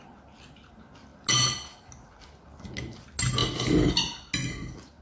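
Metal knife and fork clinking and scraping against a ceramic plate while cutting fish: one sharp clink about a second in, then a cluster of clinks and scrapes around the middle.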